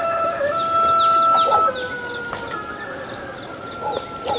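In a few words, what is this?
rooster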